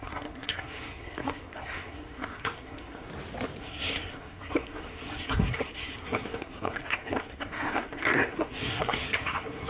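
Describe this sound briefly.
Close-miked eating sounds: repeated crunching bites and chewing of rice, string beans and fried pork chop eaten by hand, with many small clicks and mouth sounds.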